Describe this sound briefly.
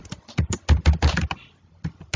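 Typing on a computer keyboard.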